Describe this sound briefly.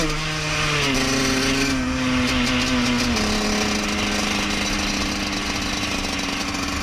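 Yamaha YZ125 single-cylinder two-stroke dirt bike engine under way, its pitch climbing and falling as it revs through the gears.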